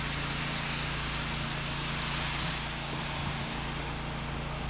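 Pressure washer engine running steadily under a continuous hiss of water spray, as a downstream soap mix is sprayed onto a house wall.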